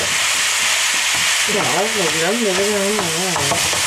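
Minced meat sizzling in a frying pan as it is stirred and broken up with a spatula, the spatula scraping in the pan. A brief wavering hum sounds in the middle.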